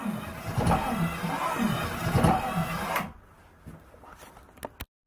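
3D-printed power hacksaw running, its blade sawing back and forth through a block of wood at about two strokes a second. It stops abruptly about three seconds in, followed by a few faint clicks.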